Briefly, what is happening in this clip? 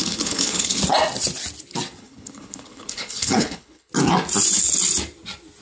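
Shih Tzu–poodle puppy growling at play.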